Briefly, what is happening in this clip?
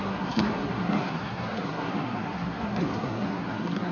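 Interior sound of an Audi A6 1.9 TDI being driven: the four-cylinder turbodiesel engine running under the steady rush of tyres and road.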